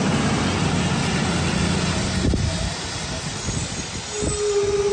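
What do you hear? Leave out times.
McNeilus rear-loader garbage truck at work.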